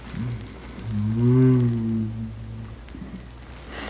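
A man's low, wordless vocal sound held for about two seconds, starting about a second in, its pitch rising a little and then sinking back.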